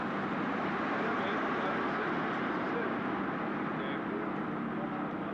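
Loud, steady noise of a motor vehicle running close by, holding an even level throughout.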